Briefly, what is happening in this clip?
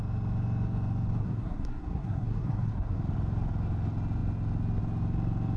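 Indian Chief Bobber Dark Horse's Thunderstroke 116 V-twin running under way, heard from the rider's seat.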